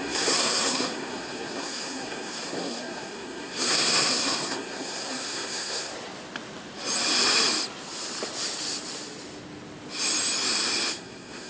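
Breathing close to the microphone: five hissing breaths at an even pace, about one every three and a half seconds.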